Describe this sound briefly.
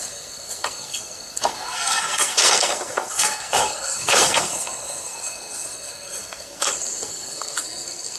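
Insects chirring steadily at two high pitches, broken by a handful of sharp knocks and thumps.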